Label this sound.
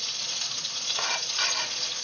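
frying pan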